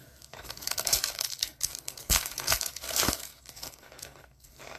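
A foil wrapper of a 2019-20 Upper Deck Series One hockey card pack being torn open and crinkled. The wrapper crackles densely for about three seconds, with a few sharp snaps, then goes quieter.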